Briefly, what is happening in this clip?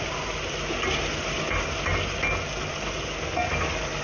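A wooden spoon stirring omena stew (small dried fish in tomato sauce) in a pan over a steady sizzle.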